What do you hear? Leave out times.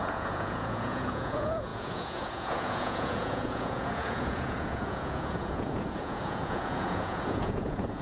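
Loud steady rush of wind on the microphone of a moving camera, mixed with the engines and tyres of city traffic, including a truck.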